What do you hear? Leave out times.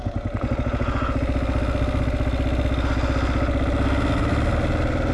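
Kawasaki KLR650's single-cylinder four-stroke engine running at low revs with distinct, evenly spaced pulses.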